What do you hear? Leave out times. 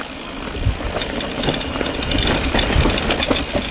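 Mountain bike rolling over a rough, rocky trail.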